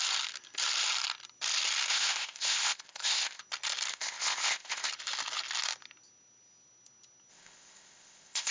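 Loose beads clattering as a hand rummages through them in a plastic storage box, in bursts for about six seconds. Then it goes quiet apart from one sharp click near the end.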